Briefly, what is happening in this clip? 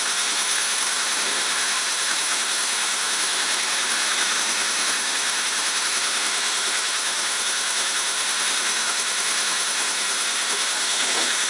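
Small homemade single-cylinder steam engine running steadily on compressed air fed through a hose, with a continuous hiss of air escaping from the cylinder and valve.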